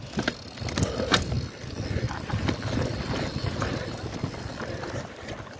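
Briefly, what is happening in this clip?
Mountain bike ridden over a rough trail: an irregular rumble of tyres and rattling with scattered clicks and knocks, and wind buffeting the microphone.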